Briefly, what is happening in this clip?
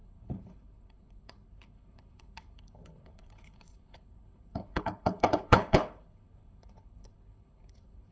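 Small 3D-printed plastic parts clicking and clattering against a tabletop and against each other, with scattered sharp snips and clicks of flush cutters at print supports.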